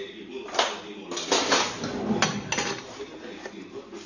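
Metal cutlery clinking and rattling in several separate sharp strikes, as a teaspoon is picked out from among other utensils.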